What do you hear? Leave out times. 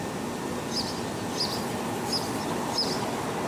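Outdoor background ambience.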